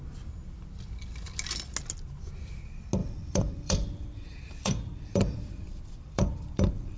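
A rubber mallet taps the steel grease cap onto the front wheel hub of a 1968 Ford F100, seating the dust cap over the freshly adjusted tapered wheel bearing. A few light metallic clinks about a second in are followed by seven sharp knocks, mostly in pairs.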